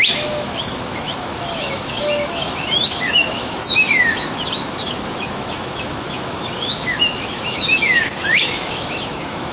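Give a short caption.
Songbirds chirping in short, quick, sliding notes, scattered irregularly with a few brief flurries, over a steady hiss from the Canon T3i camera's recording.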